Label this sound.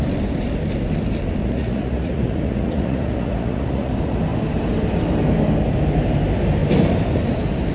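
road traffic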